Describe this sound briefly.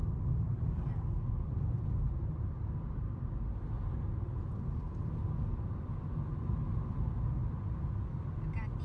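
Car cabin noise while driving at a steady speed on a country road: a continuous low rumble of engine and tyres heard from inside the car.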